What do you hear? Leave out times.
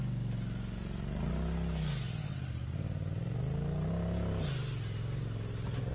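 Side-by-side UTV engine being blipped up and down on the throttle while rock crawling.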